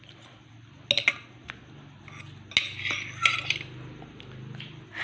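Eating utensils clinking against a dish: a handful of sharp, separate clinks, over a faint steady low hum.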